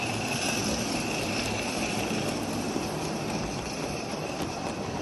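Large-scale live-steam Shay locomotives hauling a heavy train of model freight cars past, a steady running and rolling sound of the engines and wheels on the track.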